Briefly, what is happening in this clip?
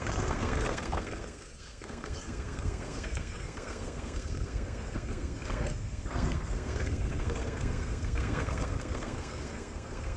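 Mountain bike descending a downhill trail at speed: wind noise on the microphone over the steady rush and rattle of tyres and bike on dirt, broken by frequent knocks.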